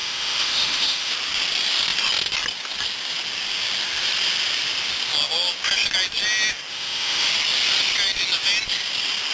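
Rebuilt Mitsubishi 4G63 turbo four-cylinder engine running, heard from inside the car's cabin. It makes a steady noise with a few short louder moments.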